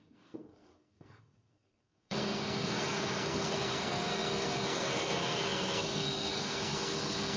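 A few light knocks of plywood set against a table saw fence. Then a sliding table saw runs with its dust extractor for about six seconds while a board is cut, starting and stopping abruptly. A few sharp clicks come at the very end.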